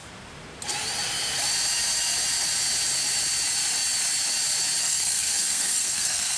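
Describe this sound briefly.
Milwaukee M12 cordless compact band saw cutting through 40 × 40 mm hollow square steel tube with a 2 mm wall.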